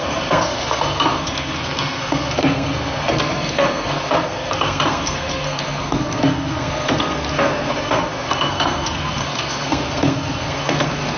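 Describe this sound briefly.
Automatic hydraulic cotter pin (R-pin) making machine running, bending steel wire into pins: a steady machine hum under repeated sharp metallic clacks and knocks.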